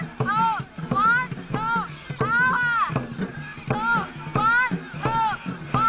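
Dragon boat crew shouting a loud rhythmic call, a short rising-and-falling shout repeated nearly twice half a second in time with the racing paddle strokes, over splashing water.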